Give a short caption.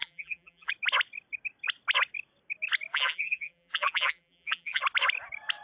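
Recorded common quail (batair) calls, played as a hunting lure: short calls fired in rapid runs with brief pauses between them, and quick strings of thin, high notes in between.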